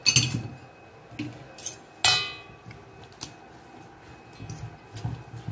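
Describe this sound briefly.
Two metal forks tossing shredded cabbage in a stainless steel bowl.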